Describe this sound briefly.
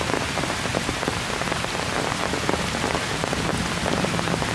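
Heavy rain falling steadily on tree foliage, a dense hiss full of tiny drop patters.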